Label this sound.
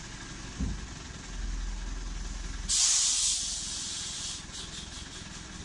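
diesel locomotive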